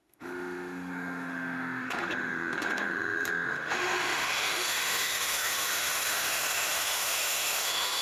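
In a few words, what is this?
track saw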